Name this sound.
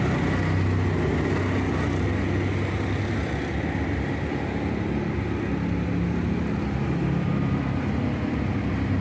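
tractor engine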